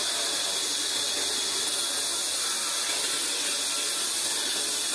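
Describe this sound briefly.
Large band saw running and cutting through a log on its sliding carriage table: a steady, even noise with a strong hiss.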